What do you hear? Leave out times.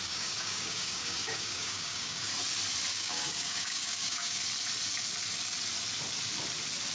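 Cumin seeds sizzling in hot oil in large aluminium stockpots, a steady frying hiss. A few light clinks come from a spoon stirring the pots.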